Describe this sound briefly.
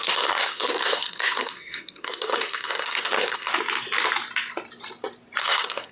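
Plastic M&M's candy packet crinkling in irregular rustling bursts as it is handled and opened by hand.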